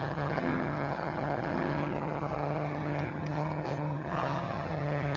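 Several enduro dirt bike engines revving hard and easing off as they work up a steep muddy climb, their pitch repeatedly rising and falling and overlapping.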